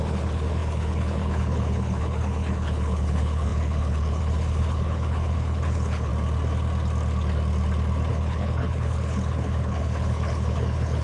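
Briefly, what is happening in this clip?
International Harvester TD-9 crawler dozer's diesel engine running steadily as the dozer travels, a low, even drone with no change in pace.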